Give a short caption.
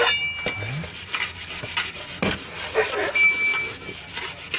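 Heavy cleaver chopping and shaving the fibrous husk of a green coconut.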